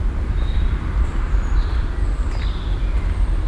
früher abend, gang durch kleinen wald zu brücke über kleinen fluss, flugzeugüberflug, kirchglocken
soundmap nrw - social ambiences - sound in public spaces - in & outdoor nearfield recordings